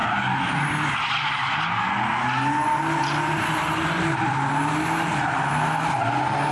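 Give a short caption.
Drift cars' engines revving hard, their pitch swooping up and down again and again as the drivers work the throttle, over a continuous hiss and squeal of tires sliding sideways.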